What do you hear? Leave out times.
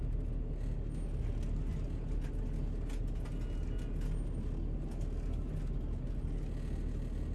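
Steady low rumble of slow city street traffic.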